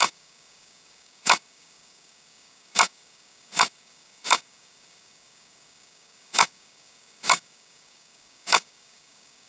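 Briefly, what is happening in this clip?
Computer mouse button clicking: about ten sharp single clicks at uneven intervals, with near silence in between.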